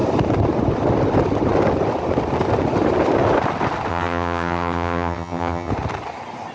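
Vintage Roslagsbanan train running along the track, heard at an open carriage window: a steady rumble of wheels and running gear with wind buffeting the microphone, rattling harder between about four and six seconds in and easing off near the end.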